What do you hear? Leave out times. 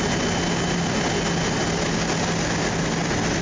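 Quest Kodiak 100's PT6A-34 turboprop engine and propeller running at a steady drone on final approach, with a low steady hum under the noise.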